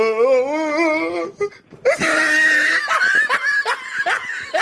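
A drawn-out, wavering vocal note for about a second and a half, then a burst of laughter, with quick repeated falling "ha" sounds, through the rest.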